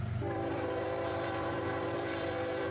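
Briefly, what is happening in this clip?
Horn of a CSX GE ES44AH freight locomotive blowing a long blast at a grade crossing.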